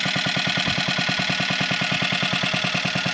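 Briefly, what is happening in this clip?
Villiers AV3 (Mk 7) single-cylinder engine running steadily at an even, fast beat while driving a Beresford B30 water pump. Water from the pump's outlet hose splashes into a bucket with a steady hiss.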